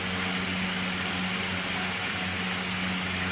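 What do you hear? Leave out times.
Hand milking: streams of milk squirting from a cow's teats into a plastic bucket, a continuous hiss with a steady low hum underneath.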